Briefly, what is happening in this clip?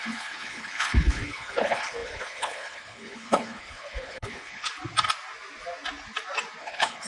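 Light metallic clinks, taps and knocks of gearbox parts and hand tools being handled during manual gearbox assembly: a scattered series of short sharp clicks over a steady hiss.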